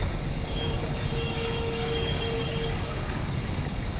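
Storm-force dust-storm wind buffeting the microphone, a continuous deep rumble and hiss, with road traffic passing. A steady tone is held for about two seconds, starting about half a second in.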